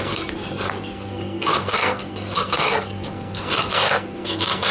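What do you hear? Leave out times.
Kitchen knife cutting raw carrot into cubes on a wooden chopping board.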